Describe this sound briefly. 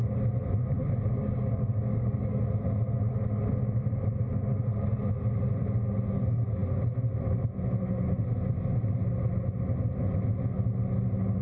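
A vehicle under way at a fairly steady speed: a continuous engine hum with road noise, its pitch drifting slowly up and down.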